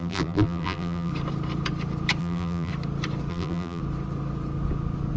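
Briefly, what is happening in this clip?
An engine idling steadily, a constant hum with several pitched tones over a low rumble, with scattered light clicks and taps.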